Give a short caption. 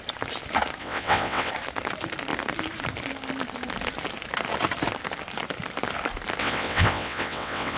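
Metal shovel digging and scraping wet, stony earth, with a few sharper knocks of the blade, over a dense patter of rain.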